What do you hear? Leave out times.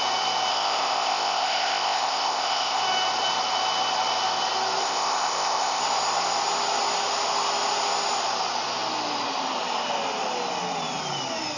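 Electric router switched on and running at a steady high whine while its bit cuts a radius profile into a sanding drum.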